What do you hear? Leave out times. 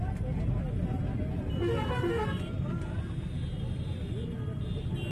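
Inside a moving bus: steady low engine and road rumble with horns sounding several times.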